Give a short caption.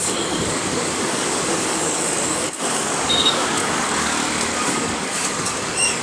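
Steady running noise of a city bus on the move, engine and tyre noise mixed with the traffic of the street outside.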